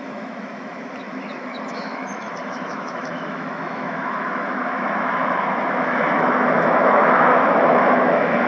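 Aircraft engines growing steadily louder as an airplane approaches, a broad rushing engine noise over a low steady hum.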